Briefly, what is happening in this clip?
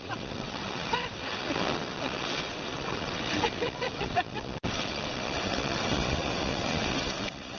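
Ocean surf breaking and washing in, with wind buffeting the microphone.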